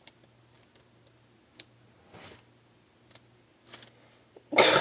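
Small clicks and scratches of fingernails picking at dried glue clogging the plastic spout of a gallon glue jug, then a brief much louder burst of noise near the end.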